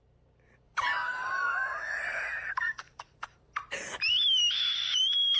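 Two long, high-pitched wavering squeals, one about half a second in and a higher one a little after three and a half seconds in, with a few sharp clicks between them.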